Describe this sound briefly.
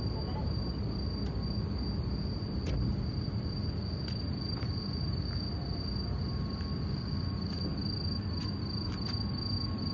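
Cricket chirping in a steady, high-pitched, evenly pulsing trill, over a low rumble of background street noise.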